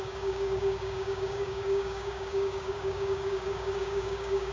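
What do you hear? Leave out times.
A single steady tone held without change, a sustained drone in the soundtrack.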